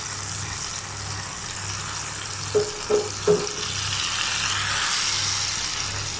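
Wet blended raw-mango, onion and tomato chutney sizzling in hot oil in an aluminium pan as it is stirred with a wooden spatula: the moisture in the paste frying off. The sizzle grows louder about two-thirds of the way through, and there are three short knocks a little past halfway.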